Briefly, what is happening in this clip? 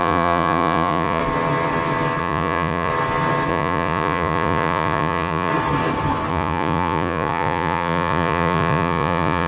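Snowmobile engine running steadily at cruising speed, heard from the rider's seat.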